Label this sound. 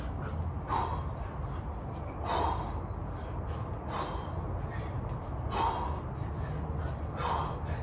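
breathing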